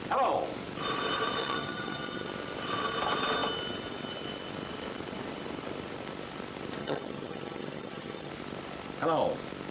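An old telephone bell rings twice, each ring lasting about a second, with a pause of about a second between them. About six and a half seconds in there is a single click.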